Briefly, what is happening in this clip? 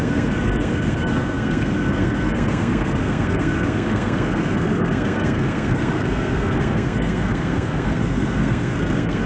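Steady in-flight cabin noise of a Boeing 737-700 heard from a window seat over the wing: the low rush of airflow and the drone of its CFM56 turbofan engines, with a thin steady whine on top.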